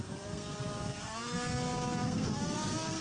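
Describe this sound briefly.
RC model autogyro's motor and propeller droning in flight, the pitch rising and falling several times as the throttle is worked through loops and rolls.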